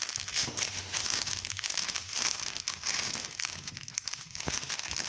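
Thin clear plastic wrapping crinkling and rustling as it is handled and pulled off, with one brief knock a little before the end.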